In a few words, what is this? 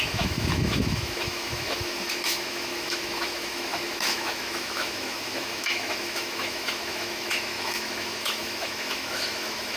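chewing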